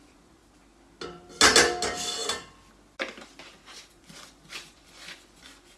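Ladle knocking against a stainless steel cooking pot: a burst of clattering with a ringing tone about one and a half seconds in, then a few lighter taps and clicks.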